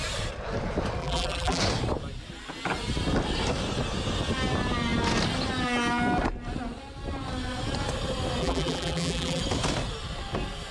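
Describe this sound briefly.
Wind rushing over the camera microphone and the rumble of BMX tyres rolling over skatepark ramps.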